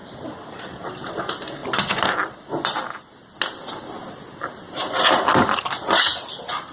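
Cocker spaniel eating cashews: irregular crunching and clicking as it chews, loudest a little past five seconds in.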